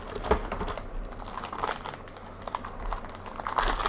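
A plastic Heroclix booster pack being crinkled and torn open by hand: a run of irregular crackles and clicks, busiest near the end.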